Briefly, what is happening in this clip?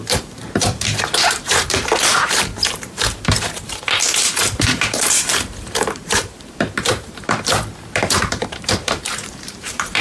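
Sticky slime being stretched, folded and squeezed by hand, giving loud bursts of crackling and clicking.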